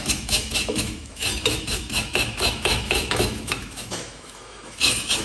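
Steel wire brush scrubbing the metal parts of a car's rear drum brake, in rapid scratchy back-and-forth strokes, about four a second. The strokes pause briefly about four seconds in, then start again.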